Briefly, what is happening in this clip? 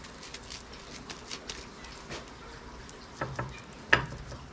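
Gloved hands patting and pressing a crab cake patty into shape.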